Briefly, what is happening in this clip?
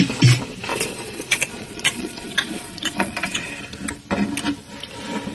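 Irregular light clicks and taps of small plastic toy figures and a toy bowl being handled and set down on a table.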